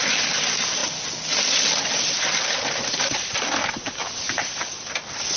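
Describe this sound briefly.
Metal leaf rakes dragged through dry leaves and grass.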